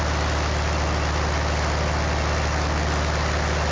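Cessna 172's piston engine and propeller running steadily in flight: a constant low hum under an even wash of air noise.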